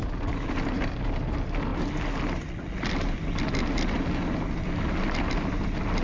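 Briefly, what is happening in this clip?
Wind rushing over the camera microphone as a mountain bike is ridden downhill, with the rattle and clatter of the bike and tyres on the rough trail.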